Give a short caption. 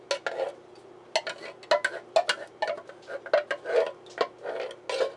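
Wooden spatula scraping and knocking against a frying pan as cream of mushroom soup is stirred into ground chicken, mushrooms and broth.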